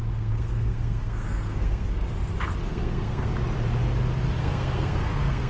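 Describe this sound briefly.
Road traffic heard from a moving bicycle: cars going by over a heavy, steady low rumble.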